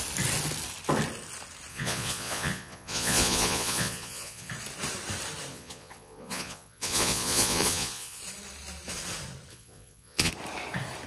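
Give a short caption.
Plastic grocery packaging and thin produce bags crinkling and rustling as they are handled, in irregular bursts with short pauses between.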